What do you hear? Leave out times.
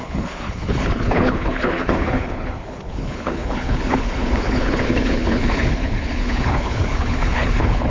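A mountain bike descending fast over rough, bumpy dirt: tyres running over the ground and the bike rattling and knocking over bumps, with wind buffeting the microphone.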